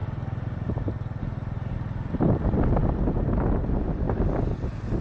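Motor scooter engines running while riding on the road, with wind buffeting the microphone. The sound grows louder and rougher about two seconds in, for roughly three seconds.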